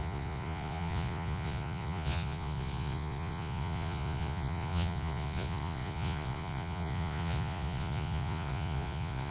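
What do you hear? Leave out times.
Diesel farm engines running steadily: a John Deere tractor pulling a trailer, with a corn harvester at work joining in later.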